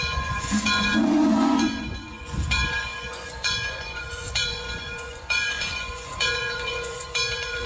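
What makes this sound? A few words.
steam locomotive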